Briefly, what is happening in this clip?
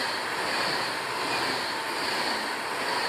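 A train passes the trackside at speed.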